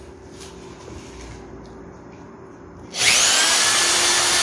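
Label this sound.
electric drill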